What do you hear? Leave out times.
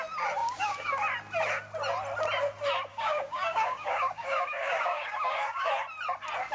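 A pack of beagles baying in full cry as they run a rabbit, many voices overlapping without a break.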